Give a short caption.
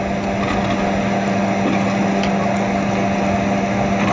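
Surface ski lift running.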